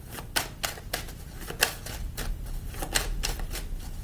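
A deck of tarot cards being shuffled by hand: a string of soft, sharp card clicks and slaps at irregular spacing, a few each second.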